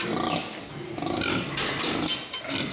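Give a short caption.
Pigs grunting and squealing, a string of short calls, several of them sliding down in pitch.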